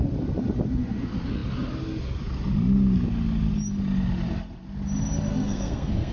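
Street traffic: a motor vehicle's engine running close by. Its hum is loudest from about two and a half to four and a half seconds in, over a steady low rumble.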